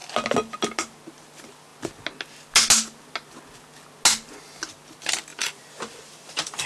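Plastic bag crinkling, then a plastic storage box lid pressed shut: a loud pair of sharp snapping clicks about two and a half seconds in and another a second and a half later, with lighter knocks of handling after.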